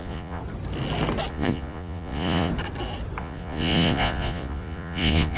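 Gaff rig throat halyard being hauled by hand through its blocks: about four pulls of rope rubbing through the sheaves, each about half a second long and spaced more than a second apart, with a sharp knock about one and a half seconds in.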